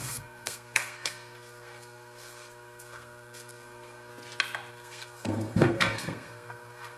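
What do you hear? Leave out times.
Table saw running steadily with an even electric hum. Over it come several short, sharp bursts and clacks as sheet stock is fed across the table into the blade.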